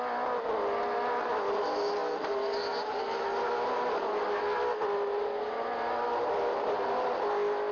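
V8 Supercar's 5.0-litre V8 engine running hard at racing speed, its pitch climbing and dropping back again and again as it works through the gears.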